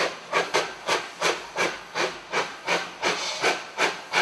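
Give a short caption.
Narrow-gauge NA class steam locomotive 8A working hard up a steep grade with a fully loaded train.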